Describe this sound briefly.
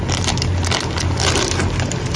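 Plastic instant-ramen seasoning sachets crinkling and being torn open, their contents emptied into the pot.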